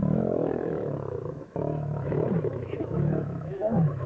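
Lions growling and snarling at close range, in two long, loud, rough bouts split by a brief break just under halfway through.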